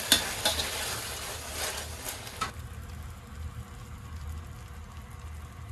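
Metal ladle clanking and scraping against a wok while eggplant and minced pork fry in sauce, over a steady sizzle. The clanks stop about two and a half seconds in, and the sizzle goes on more faintly.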